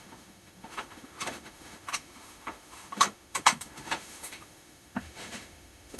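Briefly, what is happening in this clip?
Scattered light clicks and knocks as a mains plug and cable are handled and plugged in.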